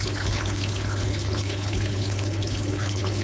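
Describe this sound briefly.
Foil-wrapped chicken kebabs deep-frying in hot oil: a steady sizzle with frequent small crackles and pops, over a steady low hum.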